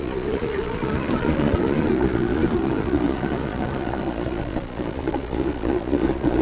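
Electric motor and geared drivetrain of an Absima CR3.4 Sherpa RC rock crawler whining under load as it climbs rock, the pitch wavering up and down as the throttle is worked.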